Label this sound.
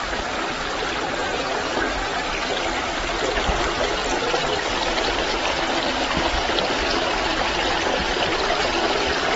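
stream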